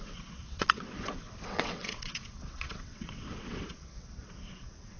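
Two sharp clicks, one a little under a second in and another near two seconds in, among short patches of faint rustling.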